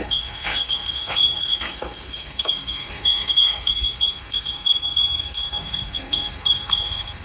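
A steady high-pitched drone of insects, with glass wind bells (furin) tinkling in short, irregular notes over it.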